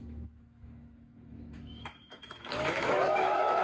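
The band's last low note stops about half a second in, followed by a brief hush with a few small clicks. Then, under three seconds in, the audience breaks into loud applause mixed with shouting voices.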